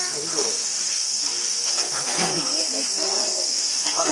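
Steady, high-pitched drone of a summer cicada chorus, with indistinct voices of people talking underneath.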